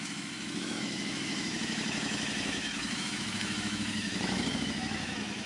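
Royal Enfield Interceptor 650's parallel-twin engine idling, loud and evenly pulsing, through an AEW TE102 stainless megaphone exhaust with its dB killer removed, so the pipe runs straight through with no baffles. It swells slightly about four and a half seconds in.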